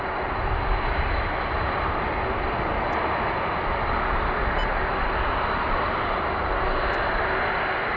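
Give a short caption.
Boeing 747-400F freighter's four jet engines running at taxi power as the aircraft swings round onto the runway: a steady rush of engine noise with a thin, steady high whine over it.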